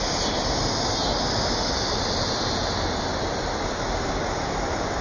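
Steady, even rushing noise of wind or moving air over open water, with no distinct splashes or knocks.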